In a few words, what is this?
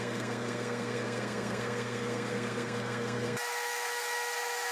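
metal lathe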